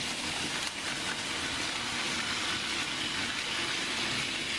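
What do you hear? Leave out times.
Battery-powered Plarail toy trains running on plastic track: a steady high whir of their small motors and gearboxes, with faint clicking from the wheels.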